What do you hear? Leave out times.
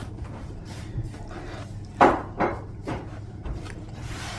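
Cardboard takeaway boxes being handled and their flaps folded open: rustling and scraping of the card, with a few sharp knocks.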